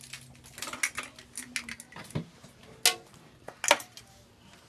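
Plastic toy eggs clicking and knocking against each other and a plastic egg tray as a toddler handles them, in scattered light knocks; the two loudest come about two and a half and three and a half seconds in.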